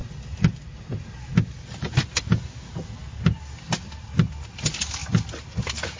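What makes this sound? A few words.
windshield wipers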